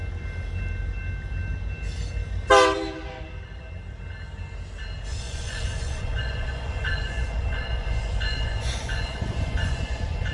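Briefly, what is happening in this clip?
EMD GP60M-3 diesel-electric locomotive switching loaded cement hoppers.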